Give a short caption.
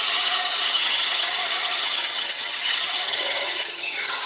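Narrow-bladed table power saw cutting a curved line through a pine board.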